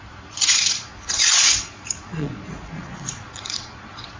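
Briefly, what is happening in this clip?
Small plastic container and its clear plastic wrapping being handled, giving scattered crinkles and crackles.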